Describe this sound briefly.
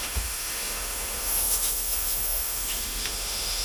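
Leftover R134a refrigerant hissing out of an Audi A4 B6's air-conditioning line as the fitting is loosened.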